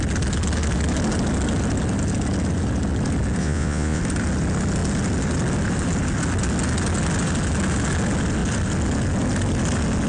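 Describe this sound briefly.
Motorcycle engines running as a large group of motorcycles rides slowly together, a steady, very loud low rumble.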